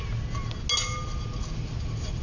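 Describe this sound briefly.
Metal clinks and knocks as the removable silencer insert of a Blitz Nur Spec exhaust is fitted back into the tailpipe tip.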